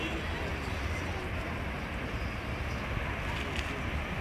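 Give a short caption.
Steady hum of distant city road traffic heard from high above.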